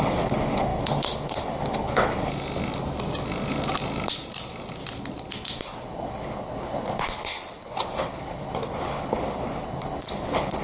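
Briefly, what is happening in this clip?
LEGO bricks being handled and pressed together: irregular sharp plastic clicks and snaps.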